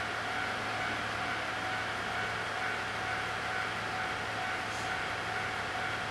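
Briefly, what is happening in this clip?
JR KiHa 110-series diesel railcar idling while standing at the platform: a steady, unchanging engine drone with held higher whining tones over it.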